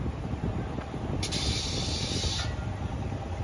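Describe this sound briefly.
Steady low rumble of idling engines in a drag-racing pit area.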